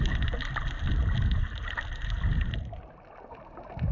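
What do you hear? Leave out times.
Muffled underwater sound heard through a GoPro's housing just below the surface: water surging and sloshing around the camera in irregular low pulses, with scattered clicks and crackles.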